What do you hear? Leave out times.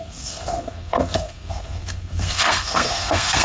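Paper pages of the collection's magazine being turned and handled: soft rustling and sliding.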